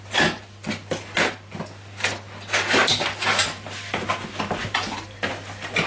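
Cardboard box being handled and opened: a string of taps and knocks of hands on the cardboard with brief scraping rustles, then the top flap pulled open near the end.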